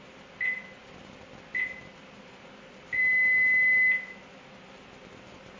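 Keypad beeps from a car air-conditioning refrigerant service machine as a value is keyed in: two short beeps about a second apart, then one long beep of about a second, all on the same high tone.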